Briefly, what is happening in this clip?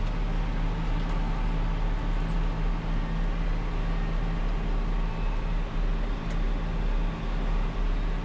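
Farm tractor engine running steadily in a hayfield.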